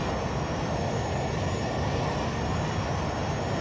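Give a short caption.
Jet airliner engine noise: a steady deep rumble with a thin, wavering high whine on top.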